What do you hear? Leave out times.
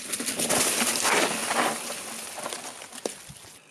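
Pivot Trail 429 mountain bike rolling along a forest trail, its knobby tyres crunching over dry fallen leaves and dirt.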